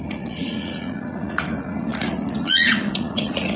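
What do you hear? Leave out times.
Pet budgie cracking seeds at its feed cup: a scattered string of small sharp clicks.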